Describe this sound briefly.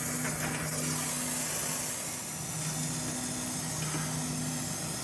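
Brazing torch flame hissing steadily while it heats a refrigeration filter drier's brazed copper joint to unsweat it for removal, with a steady low hum underneath.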